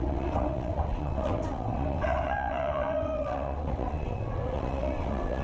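A rooster crowing, one drawn-out call falling in pitch at its end, starting about two seconds in, over a steady low rumble.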